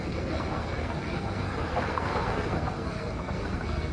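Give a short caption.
Steady wind and sea-water noise with a low rumble underneath, and no distinct events.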